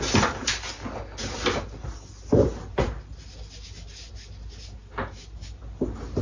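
Charcoal scraping and rubbing on drawing paper in short, irregular strokes, with a dull thump about two and a half seconds in.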